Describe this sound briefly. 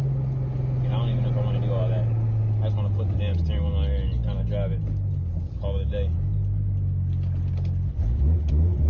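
Car engine heard from inside the cabin, its pitch falling as the car slows.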